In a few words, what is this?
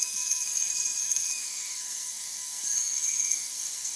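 band saw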